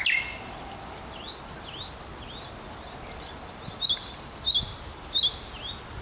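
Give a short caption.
Small songbirds singing.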